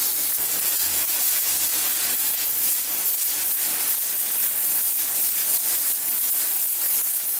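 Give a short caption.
Stick-welding arc from a Miller CST 280 inverter welder running at about 220 amps DC, heard as a faint, even crackling sizzle.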